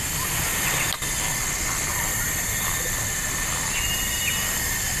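Steady chorus of insects, with faint high tones holding throughout. About a second in there is one sharp click.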